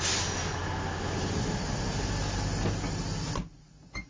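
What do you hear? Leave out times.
Steady loud noise inside a Class 319 electric train carriage.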